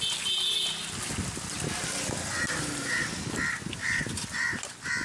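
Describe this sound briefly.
Close handling noise, rustling with knocks and clicks, as the camera and metal vessels are moved about.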